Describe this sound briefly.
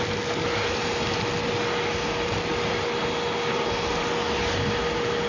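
Hoover vacuum cleaner running steadily with a constant motor whine as it picks up scattered debris from a rug.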